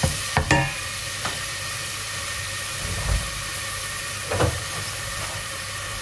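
Chopped onion and garlic sizzling softly and steadily in olive oil in a stainless steel saucepan. The heat is kept gentle so they soften without browning. A wooden spoon stirs and knocks against the pan a few times in the first second, and there is one more dull knock later.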